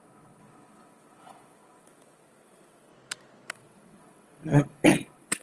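Computer keyboard and mouse in use: two sharp clicks, then two louder thuds of keys being struck and a last click near the end, as a line of SQL is typed.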